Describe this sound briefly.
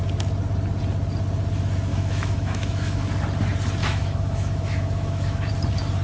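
Cat purring steadily and close up, a continuous low rapid rumble, with a few faint clicks.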